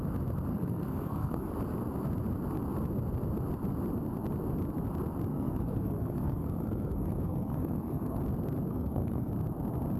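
Steady, loud wind rumble buffeting an action camera's microphone while it rides along a road.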